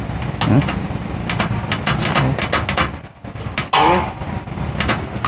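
Irregular light clicks and ticks of multimeter probe tips tapping and pressing on the solder pads of an LED backlight strip, with a brief pitched sound about four seconds in.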